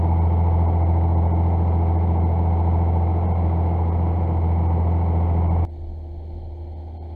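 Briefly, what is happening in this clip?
John Deere 6190R tractor's six-cylinder diesel running steadily under load while ploughing, heard loud and close from the bonnet.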